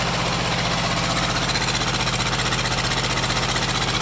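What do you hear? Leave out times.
Small diesel engine swapped into a Sears Suburban garden tractor, running steadily on one of its first runs after the swap.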